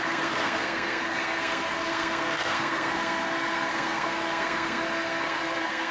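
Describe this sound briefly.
Electric Still high-mast forklift running, its motors giving a steady multi-tone whine at an even level.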